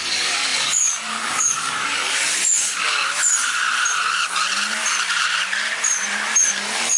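Nissan Skyline drift car sliding with its tyres squealing and skidding continuously, while the engine revs rise and fall as the driver holds the drift.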